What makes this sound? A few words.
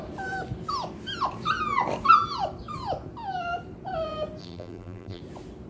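dog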